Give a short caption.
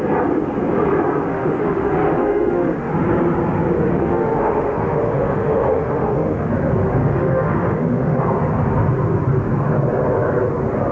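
Steady engine drone that slowly grows louder.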